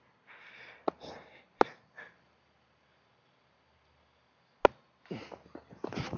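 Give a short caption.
Sharp cracks of a cricket bat and ball in net practice, four in all.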